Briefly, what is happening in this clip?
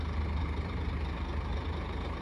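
Scania K440 coach's rear-mounted 13-litre six-cylinder diesel engine idling with a steady low hum, getting gradually louder.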